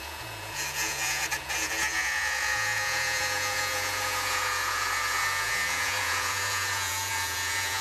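Grinder with a cutoff wheel running with a steady high whine, then from about half a second in biting into the head of a seized exhaust bolt, a louder, rougher cutting sound that holds steady.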